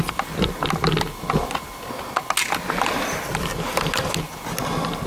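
A string of irregular light clicks and knocks, the loudest two close together about two and a half seconds in.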